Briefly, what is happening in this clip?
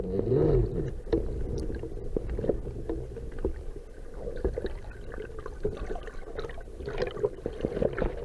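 Muffled underwater sound from a diving camera in its housing: water rushing and knocking against the casing as the diver moves among rocks, over a steady hum.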